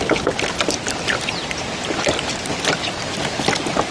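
Hands squelching and slapping thick yogurt into a heap of raw whole chickens in a large basin, with irregular wet smacks.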